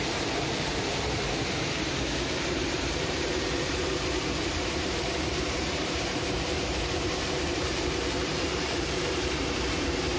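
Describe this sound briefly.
Waterfall rushing as a steady, loud roar of falling water.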